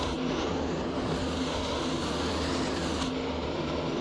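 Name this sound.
skid steer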